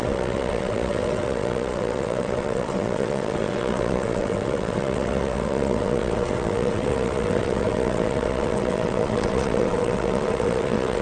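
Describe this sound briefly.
Car driving along a road, heard from inside the cabin: a steady rumble of tyres and engine with a constant hum.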